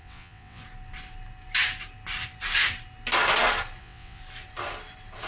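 Several short scuffs and rubs, the loudest about three and a half seconds in, as someone in sandals steps up and lays a white tube across a refrigerator evaporator plate on the floor.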